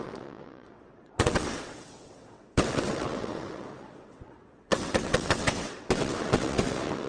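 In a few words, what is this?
fireworks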